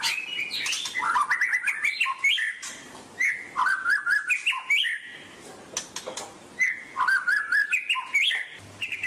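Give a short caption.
White-rumped shama (murai batu) singing a long run of loud, varied whistled phrases, one after another with short pauses, the notes sliding up and down in pitch.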